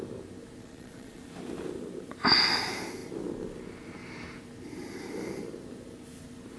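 Soft breathing close to the microphone, about one breath every two seconds. About two seconds in there is one brief louder rustle with a short high squeak in it, as the newborn kittens are handled on the blanket.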